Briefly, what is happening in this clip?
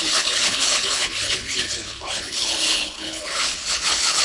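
A metal utensil stirring tomato gravy in a cast-iron skillet, scraping continuously over the bottom of the pan.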